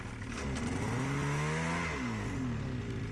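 Snowmobile engine idling, then revved up and let back down several times. The rider is using light throttle on a sled stuck in deep snow, trying to get the track to grip without digging in.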